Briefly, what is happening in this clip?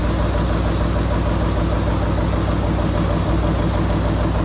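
CNC punch press rapidly punching a pattern of slots in a stainless steel sheet, a dense steady mechanical hammering over a machine hum.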